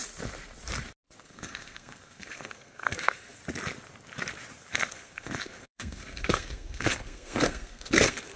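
A hiker's footsteps on a dirt and gravel mountain trail, a steady walking rhythm of about two crunching steps a second. A low rumble comes in near the end.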